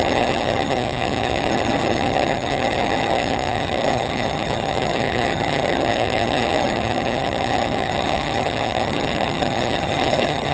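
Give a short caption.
Steady scraping hiss of skis sliding over packed snow while being towed uphill on a T-bar ski lift, with rushing noise over the microphone.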